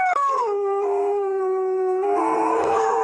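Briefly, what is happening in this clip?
Alaskan malamute howling.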